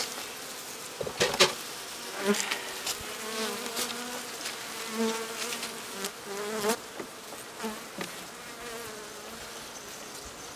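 Honeybees buzzing around an open hive, single bees passing close with wavering buzzes that rise and fade. Several sharp wooden knocks and scrapes in the first half come as a hive frame of honey stores is handled and lowered into the box.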